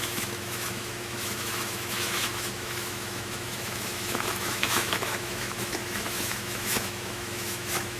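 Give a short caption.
Packaging and a fabric backpack being handled.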